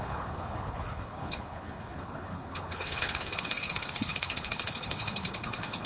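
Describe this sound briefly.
Bicycle freewheel ticking as the bike coasts: a fast run of clicks that slows and spaces out until it stops. Before it, a steady hiss of street background.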